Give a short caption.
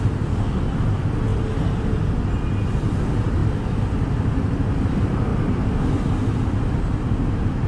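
Steady rumble of road traffic and engine noise heard from a Yamaha NMAX scooter riding in heavy traffic, even throughout with no sudden events.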